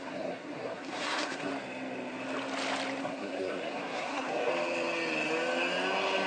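Kawasaki X2 stand-up jet ski's two-stroke engine running hard across the water, its pitch rising and falling with the throttle and growing louder as the craft approaches.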